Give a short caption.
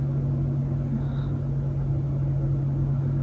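A steady low machine hum from something running in the room.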